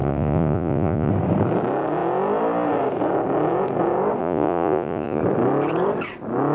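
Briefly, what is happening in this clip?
Drag-racing American muscle-car engines revving hard and idling, their pitch sweeping up and down over and over.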